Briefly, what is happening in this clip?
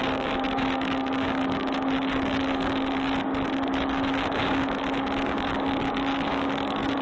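Running sound inside an E231-series electric train's motor car: a steady rumble of wheels on rail with a traction-motor whine whose pitch slowly rises as the train picks up speed.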